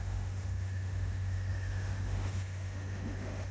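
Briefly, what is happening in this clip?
Pressure washer running. Its motor-pump gives a steady hum, under the hiss of the high-pressure water jet spraying a car's bodywork and wheel.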